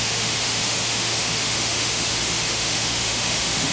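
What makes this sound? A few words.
ambient noise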